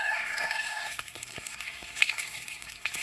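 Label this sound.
rooster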